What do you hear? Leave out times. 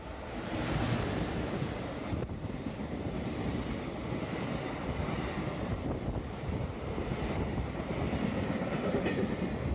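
JR Freight EF210 electric locomotive hauling a long container freight train through the station at speed.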